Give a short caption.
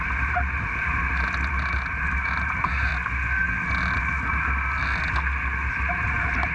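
Wind rumbling on the action-camera microphone and water rushing past a foiling Moth sailing dinghy at speed.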